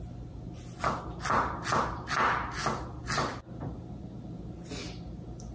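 Kitchen knife slicing a tomato on a wooden cutting board: a run of six cuts, about two a second, starting about half a second in, then one fainter cut near the end.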